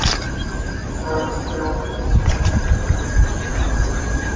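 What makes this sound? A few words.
outdoor ambience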